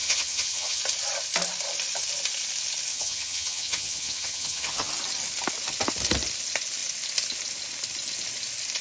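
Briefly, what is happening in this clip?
Diced onion frying with a steady sizzle in a nonstick skillet, stirred with a wooden spoon that scrapes and knocks against the pan now and then.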